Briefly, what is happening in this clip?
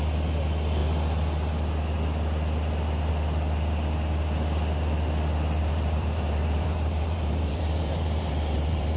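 Light propeller airplane's engine and propeller droning steadily, heard from inside the cabin in cruising flight.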